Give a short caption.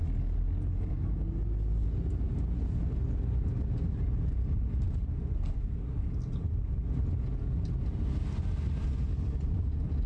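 Car driving along a highway: a steady low rumble of engine and road noise, with no change in pace.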